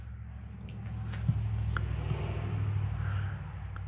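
A cat rolling on a carpeted floor with a tennis ball: soft rustling and a couple of light taps over a low steady rumble that grows louder in the middle.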